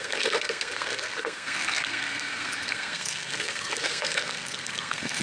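Fingers scraping and picking dried mace blades out of a small terracotta bowl: light scattered clicks and dry crackles of the spice against the clay, with a few sharper taps.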